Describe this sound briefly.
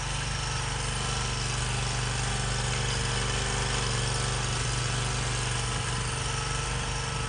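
Kawasaki FS481V V-twin engine of an Exmark 36-inch Turf Tracer hydro walk-behind mower running steadily at an even speed while the mower is steered and turned by hand.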